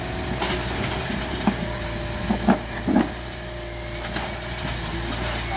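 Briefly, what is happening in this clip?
Mini excavator's engine running steadily while its bucket scrapes and digs through dirt and rubble, with crunching and several sharp knocks.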